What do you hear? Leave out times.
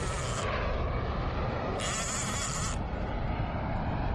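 Jet airliner flying low overhead, its engine noise rising and falling in pitch as it passes, with wind buffeting the microphone.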